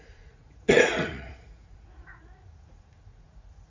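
A single loud cough from a person close to the microphone, starting abruptly about a second in and trailing off over about half a second.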